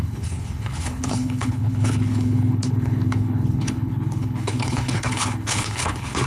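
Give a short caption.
Paper banknotes and an envelope being handled.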